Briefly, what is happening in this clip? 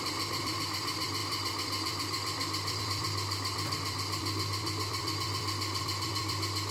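Belt-driven commercial wet grinder running steadily under its electric motor, grinding soaked black gram and rice into batter, with a constant hum and a steady whine.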